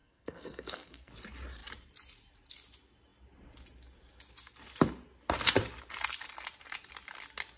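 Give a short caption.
Hands handling packaged food in a cardboard takeaway box: plastic wrappers crinkling, cardboard and a juice carton rustling, and a few sharp knocks as items are set down.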